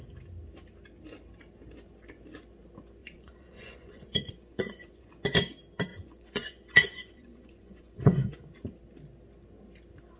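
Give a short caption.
Metal fork clinking and scraping against a ceramic bowl in irregular clusters of sharp taps, with soft chewing in between.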